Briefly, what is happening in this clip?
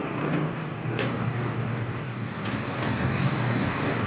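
Street traffic.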